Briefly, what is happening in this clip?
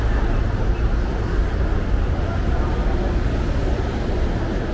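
City street ambience: a steady rumble of traffic, heaviest in the low end.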